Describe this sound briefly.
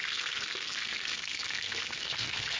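Hot oil sizzling and crackling in a metal wok as rice-coated rats deep-fry.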